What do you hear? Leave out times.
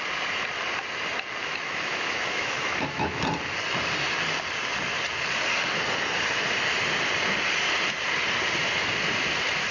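Enoki mushrooms sizzling and frying in a hot pan over a portable gas stove, a steady hiss, with a few scrapes and knocks of a metal spatula against the pan.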